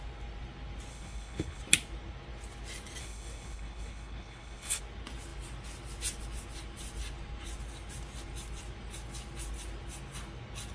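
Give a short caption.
Football trading cards being handled and flipped through by hand: faint, scattered clicks of card edges and light rubbing.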